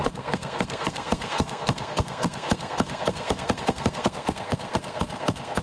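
Palmetto State Armory PSA-74 semi-automatic AK rifle in 5.45x39 firing a fast, unbroken string of shots, about four a second. The rounds ring and echo between shots. The repaired rifle cycles round after round with no stoppage.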